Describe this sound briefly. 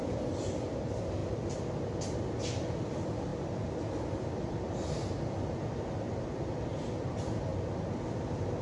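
Steady rumble and hum inside an Alstom Metropolis C751C metro car as it draws into a station and stands there.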